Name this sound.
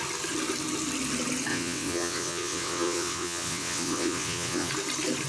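water tap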